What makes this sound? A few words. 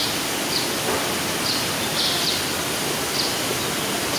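bird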